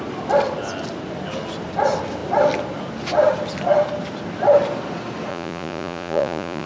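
A dog barking repeatedly, about seven short barks at irregular spacing, the last one fainter.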